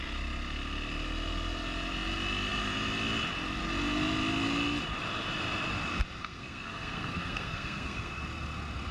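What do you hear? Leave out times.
KTM 500 single-cylinder four-stroke dirt bike engine under way, its pitch climbing as it accelerates and dropping back, over and over, with wind rushing on the microphone.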